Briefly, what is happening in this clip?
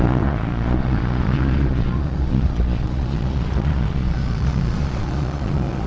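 Busy city street traffic: a steady mix of passing vehicle engines and road noise.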